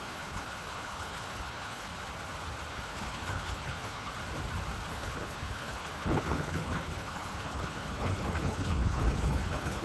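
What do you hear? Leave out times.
Heavy rain pouring down steadily in a thunderstorm.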